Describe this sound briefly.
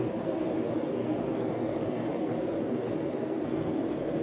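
Jet aircraft cabin noise in flight.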